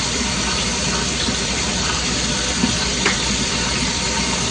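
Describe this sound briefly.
Steady rushing noise, even and unchanging, like water running from a tap.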